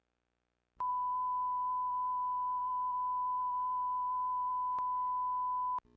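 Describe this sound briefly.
Steady test tone, the standard 1 kHz line-up tone that goes with colour bars.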